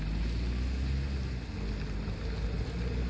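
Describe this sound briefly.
Steady low rumble and hum of a car driving slowly, heard from inside the cabin.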